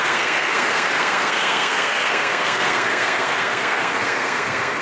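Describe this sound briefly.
Audience applauding in a large, reverberant church.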